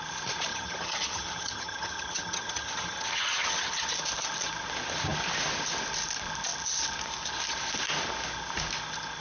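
Handling noise of a plastic Kabutick toy wrist device being strapped on: small plastic clicks and taps, with a few louder scratchy rasps from its fabric strap being pulled and fastened between about two and a half and six and a half seconds in.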